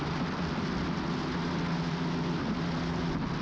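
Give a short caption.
Mercury Optimax two-stroke outboard running steadily at cruising speed on a Lund 1875 Pro-V bass boat, a constant low drone over a steady rush of wind and water past the hull.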